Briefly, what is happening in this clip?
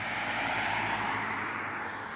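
Cars and a motorcycle driving past one after another on a road. There are about four or five passes, each a swell of engine and tyre noise that rises and fades.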